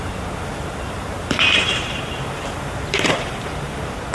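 Aluminum baseball bat striking a pitched ball, a ringing metallic ping about one and a half seconds in, followed a second and a half later by a single short, sharp crack.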